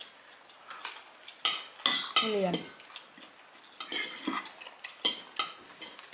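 Metal forks and spoons clinking and scraping against ceramic dinner plates as two people eat, in irregular clicks and short scrapes that are busiest about one and a half to two and a half seconds in.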